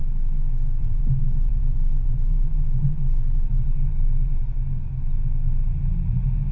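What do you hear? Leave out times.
Steady low rumble of a car's engine and tyres driving in slow city traffic.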